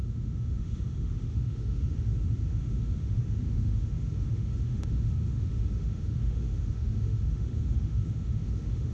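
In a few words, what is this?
rumble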